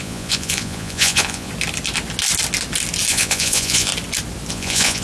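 Wrapper of a trading card booster pack crinkling and tearing as it is pulled open by hand, in irregular crackles with the loudest about halfway through.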